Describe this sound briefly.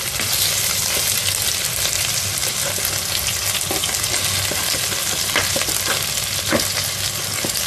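Food sizzling as it fries in a pan.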